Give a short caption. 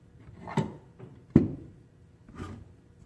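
Wooden boards knocking and scuffing against a wooden workbench as they are handled and set in place: about seven knocks and short scrapes.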